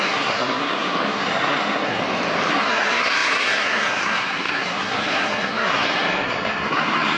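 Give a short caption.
F-35B Lightning II hovering on its F135 jet engine and shaft-driven lift fan in short takeoff/vertical landing mode: a loud, steady roar with faint wavering whistles over it.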